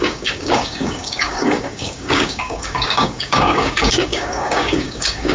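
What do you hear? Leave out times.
Close-miked eating of black-bean-sauce noodles: scattered wet chewing and slurping, with now and then a click of a spoon or chopsticks against a bowl.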